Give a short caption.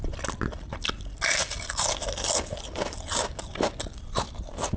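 Close-miked eating: a person biting into and chewing momo dumplings and noodles.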